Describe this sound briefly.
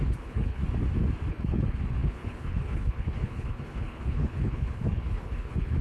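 Kitchen tap water running into a stainless-steel sink while a makeup brush is rinsed and squeezed under the stream: a steady, low, uneven rush of water.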